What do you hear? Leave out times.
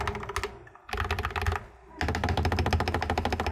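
Fast typing on a mechanical keyboard fitted with thick PBT keycaps.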